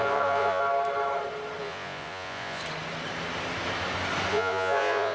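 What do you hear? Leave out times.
Amtrak passenger train led by a GE P42DC diesel locomotive blowing its horn for a grade crossing: three chords, long, short, long.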